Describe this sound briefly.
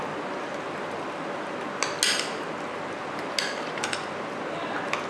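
Chicken pieces being stirred by hand through a thick cream and mayonnaise marinade in a glass bowl: a run of short, scattered clicks and taps against the bowl over a steady background hiss.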